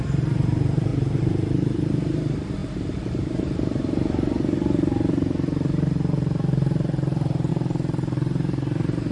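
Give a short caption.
CC201-class diesel-electric locomotive's engine running steadily at low revs while the train stands at the station.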